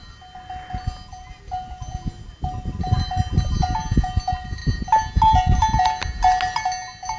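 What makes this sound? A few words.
livestock bell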